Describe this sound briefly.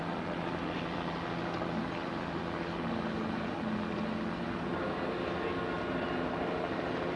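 A steam sternwheeler's whistle sounding long, held blasts at several pitches. Quieter tones come first.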